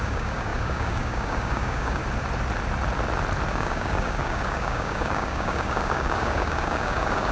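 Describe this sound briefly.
Steady rain falling on wet paving.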